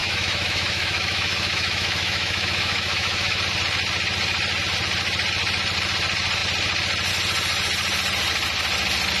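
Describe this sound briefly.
Large band sawmill running steadily, its blade cutting lengthwise through a wide log: a constant low machine hum with the steady noise of the cut on top.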